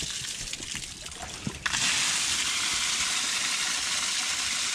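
Heavy rain pouring down, heard from inside a tent: a dense steady hiss with scattered drop ticks that grows suddenly louder about two seconds in.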